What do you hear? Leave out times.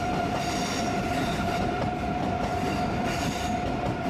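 A high-speed trainset moving slowly on curved station track, with a steady high whine over the running rumble.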